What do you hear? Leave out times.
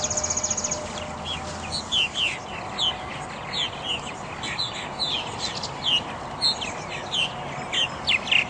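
Purple martins chirping and chattering at their colony: many short, quick, falling calls overlapping one another.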